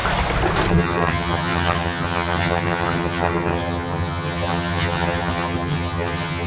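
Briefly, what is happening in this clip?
Sea water washing against a tetrapod breakwater.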